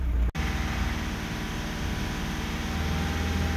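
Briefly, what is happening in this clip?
Mazda 2.2 Skyactiv-D diesel engine cranking on the starter motor, turning over fast with the battery boosted by a high-current charger. It is a hard start, cranking as if there is little compression, which traces to damaged hydraulic lash adjusters.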